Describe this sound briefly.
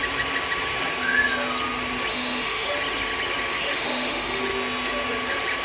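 Creality Ender 3 3D printer running a print: a steady hum of its cooling fans, with the stepper motors sounding short pitched tones and small glides as the print head moves.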